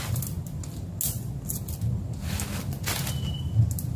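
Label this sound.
snapping sticks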